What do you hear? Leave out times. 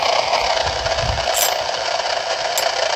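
Steady hiss of RF noise from a handheld receiver tuned to 300 MHz, the noise put down to a Galaxy A52 phone.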